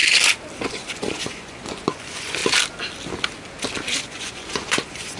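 Green husks being torn off fresh ears of maize by hand: papery rustling and tearing. The loudest tears come about a third of half a second in and again near the middle, with small crackles and snaps between them.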